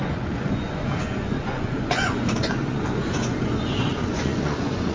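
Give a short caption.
Tour bus driving along the road, heard from inside the cabin: a steady low engine and road rumble.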